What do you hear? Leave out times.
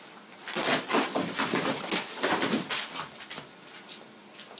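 An English Springer Spaniel ripping and shaking a cardboard box: irregular spurts of cardboard tearing, crumpling and knocking, with brief pauses between bouts.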